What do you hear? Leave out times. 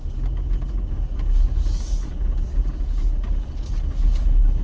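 Jeep driving slowly off road: a steady low rumble of the engine and tyres on rough ground.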